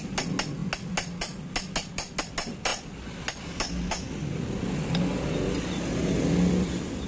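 Hammer tapping on steel crankshaft parts, quick light strikes about five or six a second for about three seconds, thinning out, then a short run of strikes near the end. A steady low hum runs underneath.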